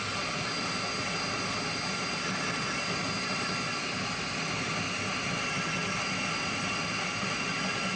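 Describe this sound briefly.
FlashForge Adventurer 5M 3D printer running mid-print at high speed: a steady whir of its cooling fans and moving print head, with a few steady whining tones.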